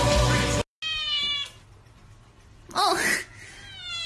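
Grey kitten meowing: a short falling meow just after a second in, and a long drawn-out meow starting near the end.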